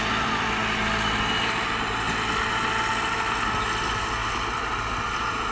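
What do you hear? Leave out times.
Small Shantui crawler bulldozer's diesel engine running steadily under load as it pushes soil, with low rumble from its tracks.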